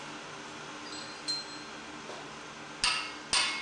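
Hammer blows on red-hot steel on the anvil: a light metallic clink about one and a half seconds in, then a few sharp blows in quick succession near the end, each with a short ring.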